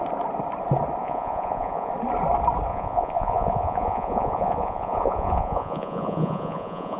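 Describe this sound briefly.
Water sloshing and gurgling against a snorkeler's waterproof camera, uneven and rumbling with a few knocks.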